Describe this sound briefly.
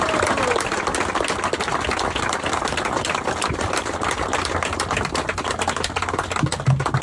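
Audience applauding steadily.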